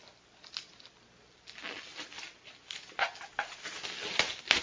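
Plastic shrink-wrap crinkling as a wrapped hardcover book is handled, in short bursts from about two seconds in after a quiet start, with a couple of sharp clicks near the end.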